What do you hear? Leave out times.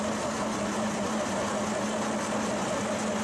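Köf II small diesel shunting locomotive idling steadily at an even pitch.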